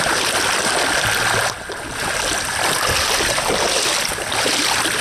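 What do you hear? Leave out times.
Moving floodwater rushing and swashing, a steady noise that swells and fades.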